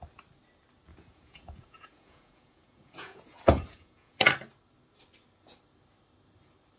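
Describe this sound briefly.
Glass jar and dishes handled on a kitchen table.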